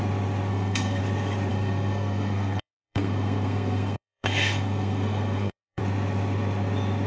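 Steady low machine hum, like a kitchen fan or appliance running, with two light clinks of a steel spoon against a steel serving dish, about half a second in and again about four seconds in. The sound cuts out to dead silence several times in the second half.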